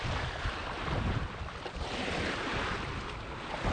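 Rushing wind-and-surf noise with rumbling low gusts, swelling about two seconds in and again near the end.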